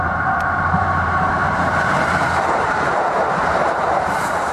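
KiHa 85 series diesel railcar train passing close by: the low drone of its Cummins diesel engines and wheels on the rails, building into a steady rushing noise as the carriages go past and easing near the end. A repeating ringing tone, about two a second, sounds over it for the first second and a half.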